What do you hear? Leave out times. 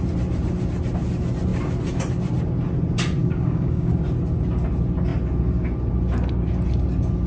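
Cloth rag rubbing back and forth on a car's painted rear panel, scrubbing off leftover emblem adhesive, with a few short scratchy ticks. A steady low hum runs underneath.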